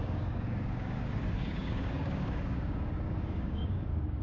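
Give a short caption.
Busy street traffic heard from a moving vehicle: a steady low engine and road rumble.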